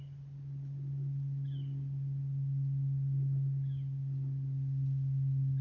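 A steady low hum, with a short, high animal chirp that falls in pitch about every two seconds.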